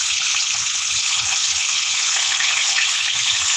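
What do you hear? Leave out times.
Pieces of fish sizzling as they fry in hot mustard oil in a kadai.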